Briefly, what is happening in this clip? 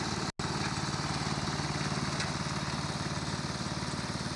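Snapper rear-engine riding mower's gasoline engine running steadily as the mower drives over the grass.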